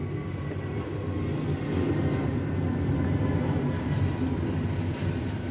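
A steady low rumble that swells about a second in and then holds, with a faint thin tone running through it.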